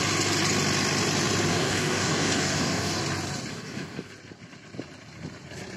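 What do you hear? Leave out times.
Two-wheel power tiller's single-cylinder diesel engine running steadily under load while it tills dry soil.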